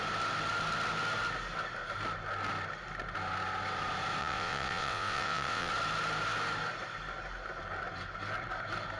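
Race truck's diesel engine running hard under load, heard from inside the cab, with a steady high whine over the engine note. It gets quieter about six and a half seconds in.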